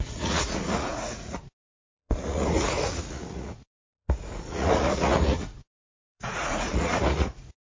Sound effects > Objects / House appliances
Pencil circular motion
Pencil scribbles/draws/writes/strokes in a circular motion.
draw, pencil, write